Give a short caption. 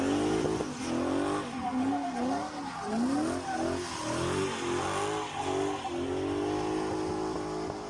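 Car tyres squealing in a run of rising and falling squeals, as in drifting, over a car engine's steady note.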